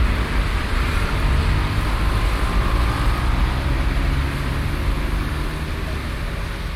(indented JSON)
{
  "title": "Zhuangjing Rd., Neili, Zhongli City - Train traveling through",
  "date": "2013-09-16 12:38:00",
  "description": "Train traveling through, Sony PCM D50 + Soundman OKM II",
  "latitude": "24.97",
  "longitude": "121.25",
  "altitude": "120",
  "timezone": "Asia/Taipei"
}